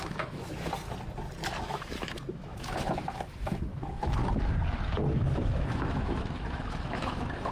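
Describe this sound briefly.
Small boat's outboard motor running slowly under wind buffeting the microphone.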